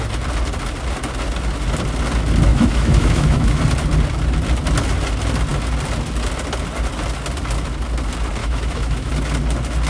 Sound effects > Natural elements and explosions
Medium Rain on Jeep Roof - Interior 1
Medium rain on roof of Jeep Wrangler. Interior recording.
rain, raindrops, raining, vehicle, weather